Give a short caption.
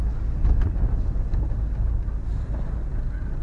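A small wooden fishing boat's engine running steadily, a low even drone that does not change.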